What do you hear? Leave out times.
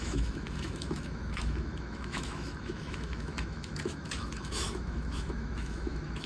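Light, irregular clicks and crackles of eating a convenience-store fried chicken bento, chopsticks and the plastic container handled between bites, over a steady low hum.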